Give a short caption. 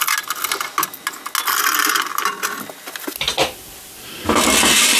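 Torx screws being undone from an oscilloscope's sheet-metal top cover, with many small metallic clicks and clinks of the driver and of loose screws set down on the cover.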